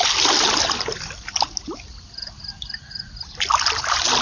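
Shallow water sloshing and trickling as a person wades through it and lifts a dripping net bag. The water sound drops away for a couple of seconds in the middle, when only a faint high repeated peeping is heard, then comes back near the end.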